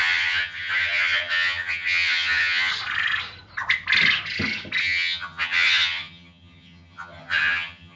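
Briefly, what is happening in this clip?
A flock of young quail calling in a pen.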